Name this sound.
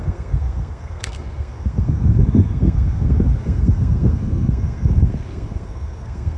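wind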